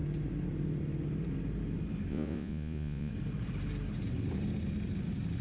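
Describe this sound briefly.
2008 Yamaha R6's 600 cc inline-four running hard on the move, its pitch rising and falling as the throttle and gears are worked.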